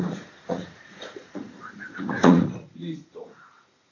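A voice talking indistinctly, with a few short knocks and clatter mixed in; the sound stops shortly before the end.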